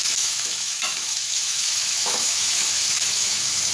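Chopped onions sizzling in hot oil in a kadhai, stirred with a wooden spatula that scrapes and knocks against the pan a few times.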